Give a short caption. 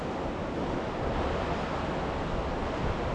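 Ocean surf, a steady wash of breaking waves, with a low wind rumble on the microphone.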